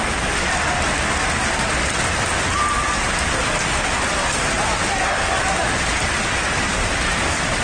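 Torrential rain pouring onto a flooded paved street in a steady, unbroken downpour.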